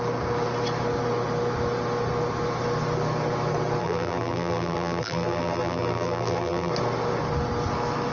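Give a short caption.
Small hand tool scraping and paring the Turkish walnut of a gunstock forend channel.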